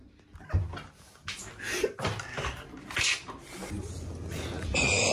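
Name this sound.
bang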